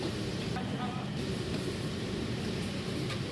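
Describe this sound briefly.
Steady rushing noise of high-pressure wok burners and kitchen extraction running in a commercial Chinese kitchen, with scattered metal clanks of a ladle against a wok as greens are stir-fried.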